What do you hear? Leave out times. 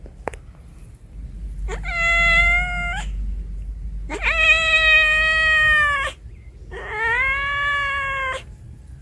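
Cat yowling while mating.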